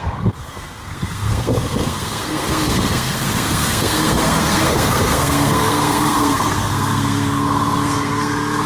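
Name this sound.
truck exhaust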